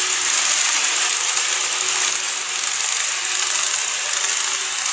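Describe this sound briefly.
N-scale model electric trains running on sectional track: a continuous clicking, hissy rattle of the wheels and mechanism.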